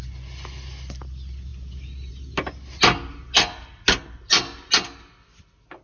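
Steel hammer driving a tapered roll pin into a quick hitch adapter bushing on a tractor hitch pin. About six sharp metal-on-metal blows, roughly two a second, start a little over two seconds in, over a low steady rumble that dies away near the end.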